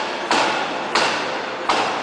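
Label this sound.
forging hammer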